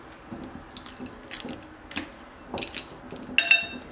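A metal flower cookie cutter being pushed down through a slice of pineapple in a glass bowl: scattered small clicks and knocks, then a brief ringing clink of metal against the glass near the end.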